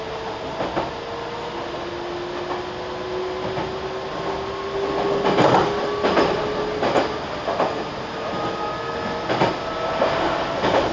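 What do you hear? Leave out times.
Meitetsu 3300 series electric train running, its VVVF inverter and traction motors whining in several tones that climb steadily in pitch as the train picks up speed.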